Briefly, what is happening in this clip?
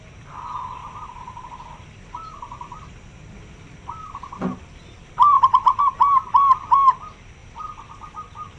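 Zebra dove (perkutut) cooing.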